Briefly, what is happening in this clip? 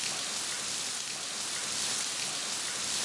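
Heavy storm rain hissing steadily.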